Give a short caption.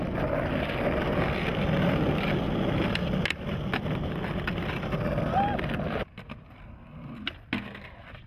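Skateboards rolling and clacking: wheels running over wooden ramps and concrete, with sharp tail pops and board slaps on landings. The sound changes abruptly several times between clips.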